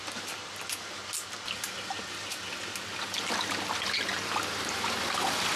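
Water splashing and sloshing in a metal basin as hands scrub and turn green fruit in it, with many small sharp splashes. It gets busier and louder in the second half.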